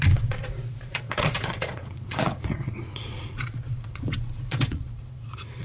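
Bench handling clicks and knocks, about one a second, loudest at the start: a multimeter and its test leads being handled, then alligator clips pulled off an LED lamp module's pins and the aluminium-finned module picked up. A low steady hum runs underneath.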